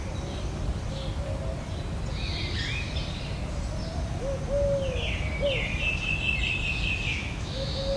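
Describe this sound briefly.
Outdoor ambience: birds chirping, over a steady low rumble.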